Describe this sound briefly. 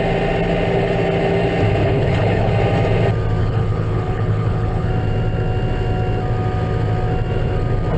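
Tractor engine running steadily under way with a front snow plough.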